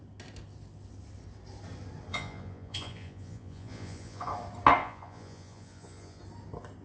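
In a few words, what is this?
spoon and bowl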